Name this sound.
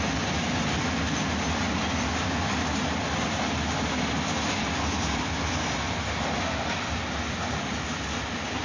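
freight train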